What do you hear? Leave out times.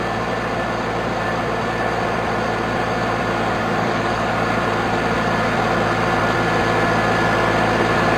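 Mahindra eMax 22 compact diesel tractor running at a steady engine speed while pulling cultivators through garden soil.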